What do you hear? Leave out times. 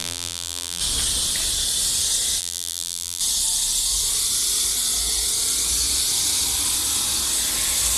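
Chorus of cicadas.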